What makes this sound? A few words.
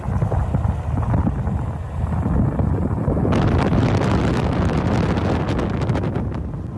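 wind noise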